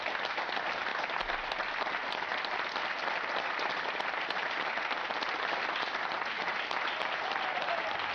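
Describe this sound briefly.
Audience applauding steadily for the performers' bow, with voices mixed in.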